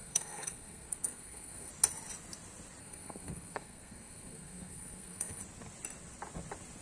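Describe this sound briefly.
A small metal spoon tapping and scraping against a miniature aluminium pot in scattered light clicks, as gulab jamun balls are turned in the hot oil, over a faint steady hiss.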